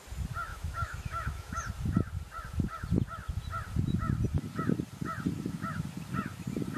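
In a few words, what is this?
bird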